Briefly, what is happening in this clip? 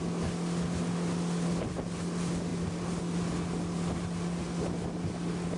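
Speedboat engine running steadily at speed, a constant low drone, with wind buffeting the microphone and the rush of water around the boat.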